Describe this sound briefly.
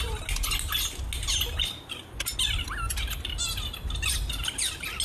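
Gloved hands fitting oiled clutch plates into a Honda CR125 clutch basket: many short squeaks of the gloves rubbing on the plates, with light clicks of the plates seating against each other.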